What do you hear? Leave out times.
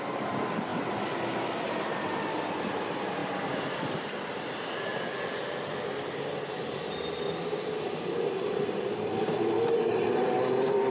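Iyo Railway Moha 50-type streetcar rolling along the tracks, growing louder as it comes closer.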